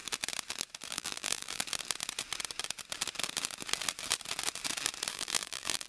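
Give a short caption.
Ground fountain firework spraying sparks: a steady hiss thick with rapid crackling pops.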